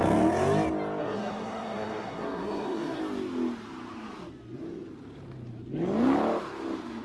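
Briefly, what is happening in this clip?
Dodge Charger doing donuts: its engine is revving hard, the pitch climbing and falling again and again, over the hiss of spinning tyres.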